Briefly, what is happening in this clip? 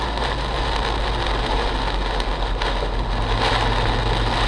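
Steady driving noise inside a car on a rain-soaked highway.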